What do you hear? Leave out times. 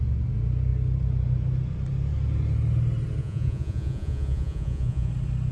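Ford Mustang's engine and road noise heard from inside the cabin while driving: a steady low rumble that rises and falls a little in pitch.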